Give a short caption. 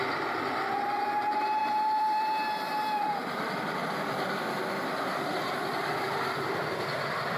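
Narrow-gauge steam locomotive giving a short, loud whistle.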